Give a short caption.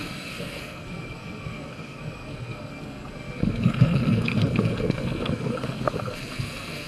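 Scuba diver's regulator breathing heard underwater.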